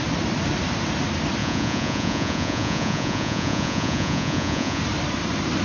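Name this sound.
river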